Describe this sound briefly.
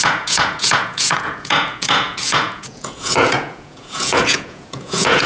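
Chef's knife slicing vegetables on a bamboo cutting board: onion, carrot matchsticks and mizuna greens.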